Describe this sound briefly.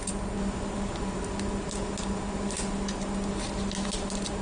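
Scattered light clicks and taps of trading cards and their opened packs being handled on a tabletop, at irregular times, over a steady low hum.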